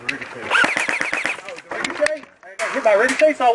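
Airsoft rifle firing a quick burst of about six shots about a second in, then two more single shots around two seconds.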